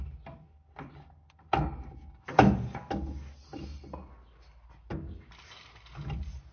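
Steel driveshaft and U-joint clanking and knocking against the rear differential's pinion yoke as it is worked into place by hand, with short scrapes of metal on metal. There are about a dozen knocks, the loudest about two and a half seconds in.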